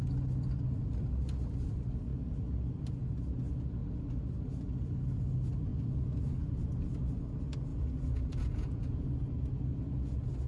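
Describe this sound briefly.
Inside the cab of a 2008 Dodge Dakota V8 4x4 driving on a snow-covered road: a steady low rumble of engine and tyres, with a few faint clicks.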